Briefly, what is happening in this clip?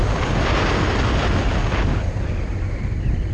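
Wind rushing and buffeting over the microphone of a camera mounted on a glider's carbon-fibre fuselage in flight.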